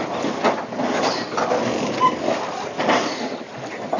Saint-Martin-de-Ré, France - The marina
The very soft sound of the marina during a quiet low tide, on a peaceful and shiny sunday morning.